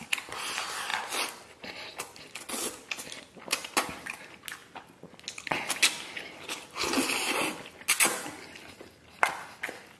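A man eating a bowl of rice with braised pork belly and sauerkraut: noisy slurps and sucking as he shovels mouthfuls in, with wet chewing. Chopsticks click sharply against the stainless steel bowl several times.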